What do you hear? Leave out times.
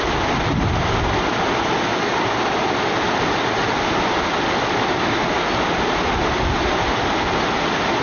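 Shallow rocky stream running over stones, a steady even rush of water.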